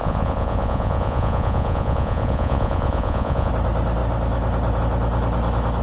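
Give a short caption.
A Cummins N14 14-litre inline-six turbo diesel in a 2001 Freightliner Columbia is started.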